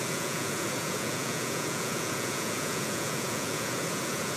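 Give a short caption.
Steady rush of white-water river rapids, an even, unbroken hiss.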